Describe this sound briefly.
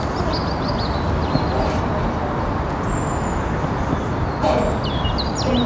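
Outdoor ambience: small birds chirping in short high calls over a steady background noise.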